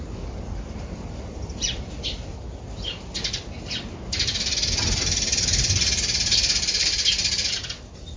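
Small songbirds calling: scattered short, high chirps, then a dense, rapid high trill lasting about three and a half seconds from around the middle, then more chirps near the end.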